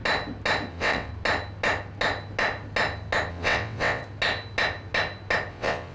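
Blacksmith's hand hammer striking a red-hot nail rod on the anvil face in a steady rhythm, about two and a half blows a second, each with a short metallic ring. This is the smoothing of the corners on a freshly drawn-out nail point. The blows stop just before the end.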